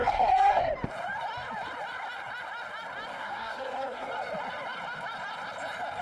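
Several people laughing continuously, a dense run of overlapping laughs at a steady level that starts abruptly about a second in. It sounds thin, with no bass.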